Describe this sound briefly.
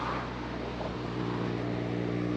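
Motorcycle engine running at highway speed under wind noise on the microphone.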